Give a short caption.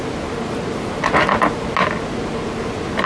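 Metal beads and lava-stone beads clicking against one another and on the hard worktop as they are handled and threaded onto a bracelet cord.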